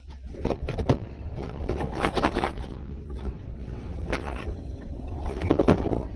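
Indistinct talking, with scattered short knocks and rustles over a low steady background hum.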